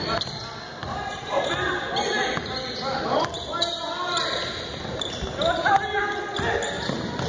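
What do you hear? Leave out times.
A basketball bouncing on a hardwood gym court during play, with voices of players and spectators in the big hall.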